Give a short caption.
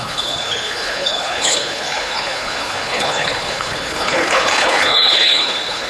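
Volleyball play in a gymnasium, echoing in the large hall.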